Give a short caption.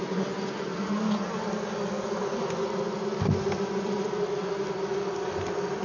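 Steady, dense hum of a honeybee colony heard from inside a top bar hive, many bees buzzing at once as foragers fly in through the entrance holes.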